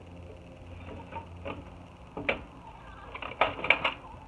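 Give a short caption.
Makeup products and tools being handled and set down.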